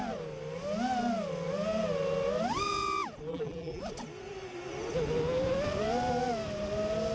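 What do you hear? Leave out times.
FPV racing quadcopter's four Emax RS2306 2400kv brushless motors spinning Dalprop Cyclone 5-inch three-blade props: a buzzing whine that rises and falls with throttle.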